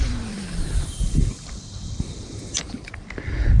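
A spinning-rod cast: a swish at the start, then fishing line hissing off the reel for about two seconds, and a single sharp click near the end.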